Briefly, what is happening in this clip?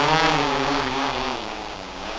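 DJI Matrice 30T quadcopter drone flying low, its propellers giving a steady whine whose pitch wavers up and down as the motors adjust.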